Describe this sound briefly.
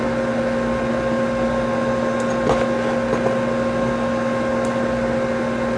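Steady electrical mains hum and hiss in the recording.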